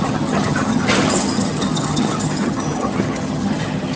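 Several big dogs moving about on a hard floor: scattered clicks of claws and ticks, the loudest about one and a half seconds in, with a dog panting.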